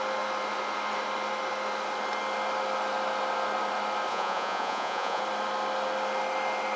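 Steady whirring of cooling fans, with several steady hum and whine tones running through it and no change over the few seconds.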